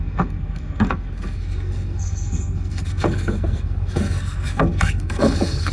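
Front and back halves of a hard plastic (PC and TPU) waterproof phone case being handled and snapped together by hand: a scattering of light clicks and taps, several in the second half, over a low steady rumble.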